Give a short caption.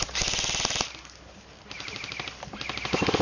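Airsoft rifles firing on full auto.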